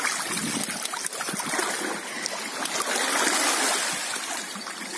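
Shallow sea water lapping and trickling over pebbles at the shoreline: a steady rushing hiss with many small splashes.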